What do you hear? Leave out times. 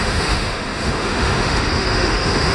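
Interior ride noise of an R68A subway car in motion: a steady rumble and rush of steel wheels on rail.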